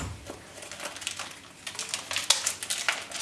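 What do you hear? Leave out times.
Unpacking by hand: a cardboard box being opened and a plastic bag of metal chuck jaws crinkling, with irregular clicks and light clinks of the metal parts on a wooden workbench.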